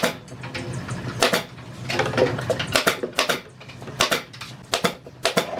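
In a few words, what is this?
nail gun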